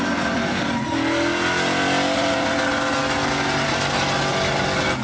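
Chevrolet Silverado pickup's engine revving hard during a burnout, its rear tyres spinning. The revs are held high, sagging briefly and climbing again about half a second in and once more near the end.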